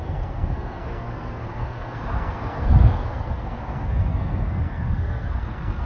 alter Meßplatz, Mannheim - Kasimir Malewitsch walk, eight red rectangles
skating, playing, sun, wind, clouds